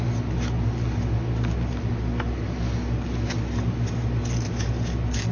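Soft rustling and light scraping of paper being handled, coming as a few short rustles in the second half, over a steady low hum.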